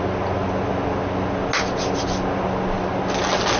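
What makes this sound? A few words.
mouse click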